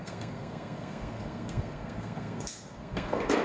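Rustling of hair and clothing as hands lift and gather long hair up onto the head, loudest near the end, over a steady low hum.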